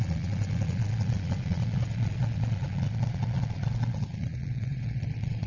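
De Tomaso Pantera's V8 exhaust running at a steady engine speed, a deep even drone with no revving.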